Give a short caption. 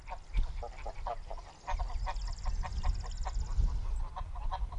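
A small flock of domestic geese honking and cackling in quick runs of short calls, over a steady low rumble.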